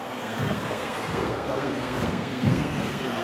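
Electric 2WD RC buggies racing on an indoor off-road track: a steady hiss of motors and tyres with a few dull low knocks.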